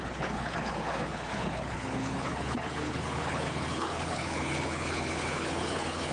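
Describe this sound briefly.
Heavy diesel engines running steadily: an SDLG wheel loader working rock, with dump trucks nearby.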